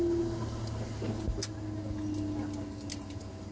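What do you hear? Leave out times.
Steady low hum inside a parked airliner's cabin.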